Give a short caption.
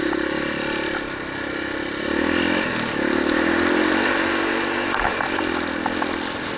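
Single-cylinder enduro motorcycle engine running on a rocky trail.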